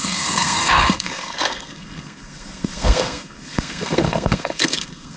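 A feeder rod being cast: a swishing rush of line running off the spinning reel for about a second and a half, then scattered clicks and knocks from the reel and rod being handled.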